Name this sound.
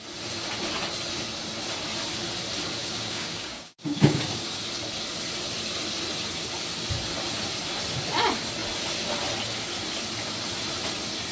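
bathtub tap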